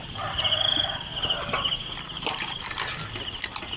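Crickets chirping in repeated pulsing trills over a steady high whine, with a few light clicks and rustles from hands working a nylon gill net.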